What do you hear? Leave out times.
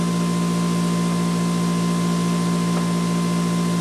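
ReGenX generator prototype and its prime mover spinning at about 3450 RPM on no load, a steady machine hum with a constant higher tone above it.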